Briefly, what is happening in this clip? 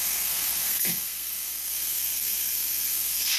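Spray foam injection gun hissing as polyurethane foam is pumped through holes into the cavities of a finished wall. The hiss grows louder in several longer spells, with a few sharp clicks between them.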